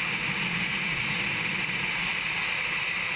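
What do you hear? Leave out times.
A 2007 Honda CBR600RR's inline-four engine running at racing speed, heard onboard under heavy wind rush on the camera.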